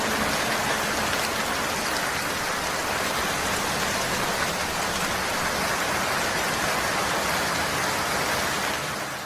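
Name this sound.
rain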